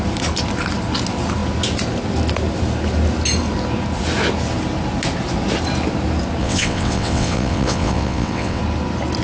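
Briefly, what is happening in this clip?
Scattered clicks and short crackles of a plastic fork working through rice in a foam takeout container.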